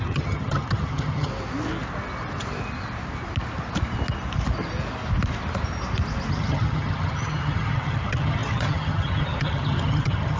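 Footballs being kicked and caught on a grass pitch: a string of short, sharp thuds at irregular intervals.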